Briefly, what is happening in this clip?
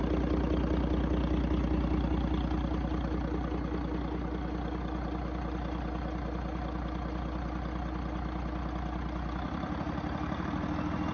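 Volvo D12 12.1-litre inline-six diesel engine running on a stand. It idles.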